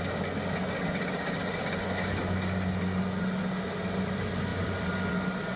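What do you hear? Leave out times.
Kubota DC-70 Plus rice combine harvester running steadily while harvesting.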